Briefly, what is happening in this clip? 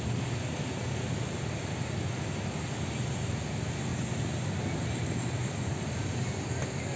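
Steady drone of a river cruise boat's engine under wind and water noise, with a constant low hum.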